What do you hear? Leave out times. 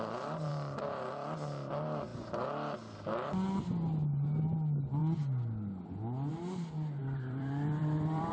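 Rally cars driven flat out one after another, among them a Subaru Impreza and a Peugeot 206. Their engines rev hard and climb in pitch through the gears, with a sudden drop at each gear change, and the tyres squeal in places.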